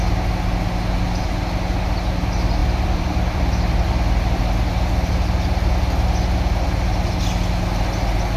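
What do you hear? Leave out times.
JR Shikoku Class 1200 diesel railcar's underfloor diesel engine idling steadily at a station platform, a low, even hum.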